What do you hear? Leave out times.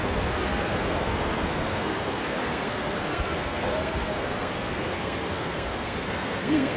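Surf breaking and washing up a flat sandy beach: a steady wash of waves.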